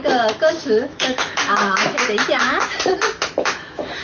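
Hands clapping in a quick, even run of about five claps a second, starting about a second in and lasting a little over two seconds.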